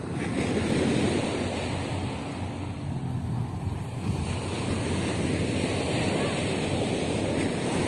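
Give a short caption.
Sea surf washing up the beach.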